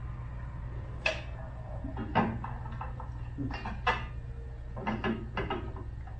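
Metal-on-metal clinks and clanks from the tractor's rear hitch hardware and hand tools being handled as the original hitch is taken off. There is a sharp clank about half a second in, then scattered clinks, and a quick run of them a little after five seconds. A steady low hum sits underneath.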